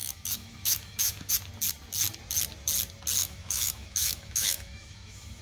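Hand ratchet wrench clicking in a steady rhythm, about three clicks a second, as it runs a bolt down on an engine's cylinder head. The clicking stops about five seconds in.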